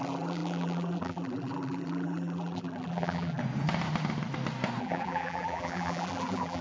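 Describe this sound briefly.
Mitsubishi Lancer Evolution rally car's turbocharged four-cylinder engine at full throttle, climbing in pitch and dropping back sharply several times as it shifts or lifts. Tyres skid on the loose surface.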